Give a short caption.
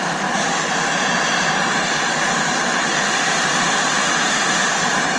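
Two handheld gas torches burning with a steady rushing hiss as they heat a corrosion-frozen bolt to free it.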